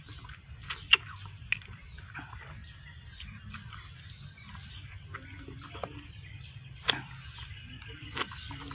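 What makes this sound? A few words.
rooster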